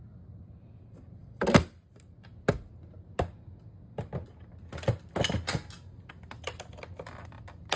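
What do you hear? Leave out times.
Scattered clicks and knocks of handling.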